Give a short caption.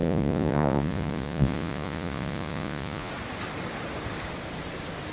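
Thunder rumbling over steady rain.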